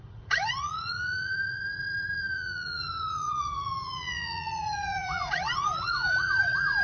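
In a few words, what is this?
siren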